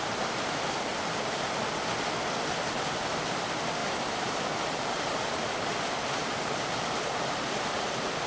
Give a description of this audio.
stream, small waterfall, Zoom H2n MS+ XY